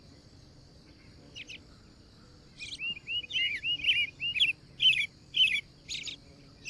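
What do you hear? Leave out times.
Wild songbirds chirping and calling in quick, busy series, with two short, rapid trills of evenly spaced notes, over a faint steady high hiss.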